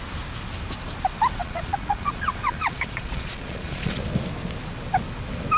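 Five-week-old puppy whimpering: a run of short, high yelps that drop in pitch, starting about a second in and thinning out, with two more near the end.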